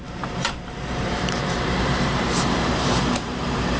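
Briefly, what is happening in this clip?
Steady hum of air-conditioning machinery.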